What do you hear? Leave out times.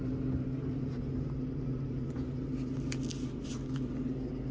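Passenger elevator car in motion: a steady low hum and rumble throughout the ride, with a few faint clicks.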